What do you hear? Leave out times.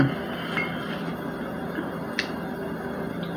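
A woman drinking from a glass mug over a steady low room hum.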